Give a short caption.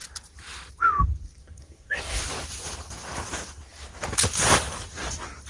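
A dog bounding through deep snow, its paws crunching and plunging in irregular bursts.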